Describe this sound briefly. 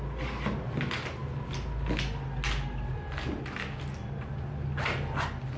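Books, a bowl and a plastic water bottle being picked up and set down on a wooden desk: a string of irregular knocks, taps and rustles, over a steady low hum.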